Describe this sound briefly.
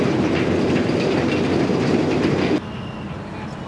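Eidal Model 100 vertical grinder, a belt-driven machine powered by a 100 hp electric motor, shredding wood. It makes a loud, steady grinding noise full of small clicks and knocks as chips are thrown out of the discharge chute.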